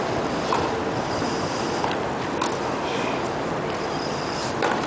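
Tennis ball struck by racquets during a rally: a few sharp pops about two seconds apart, the loudest about a second in and near the end, over a steady background hiss.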